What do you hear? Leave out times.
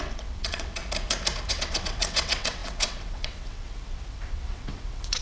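Socket ratchet clicking as the Torx bolts of an aluminium handlebar clamp are driven in, in long runs of rapid clicks.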